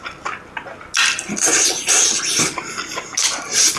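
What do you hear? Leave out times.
A person chewing and crunching crispy fried chicken close to the microphone. Many small crackles and wet chewing sounds come through.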